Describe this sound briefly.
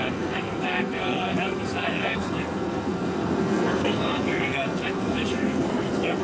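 Vehicle engine running with a steady low hum, heard inside the cab.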